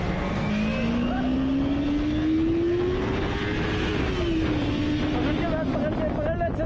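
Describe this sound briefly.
Kawasaki Ninja 300 parallel-twin engine accelerating hard.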